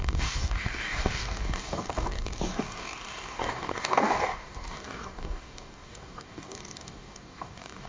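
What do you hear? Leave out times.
Water sloshing and splashing around a fishing kayak in several separate spells, with a few knocks.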